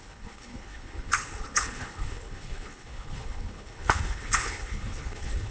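Computer keyboard keys clicking: five short, sharp clicks, in two pairs about half a second apart and a single one near the end.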